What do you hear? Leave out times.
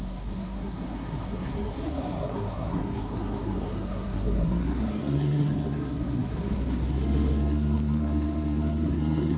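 Cars driving past one after another, lowered minivans among them, their engine notes rising and falling as they come up the road and pull away.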